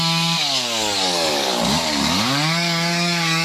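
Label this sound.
chainsaw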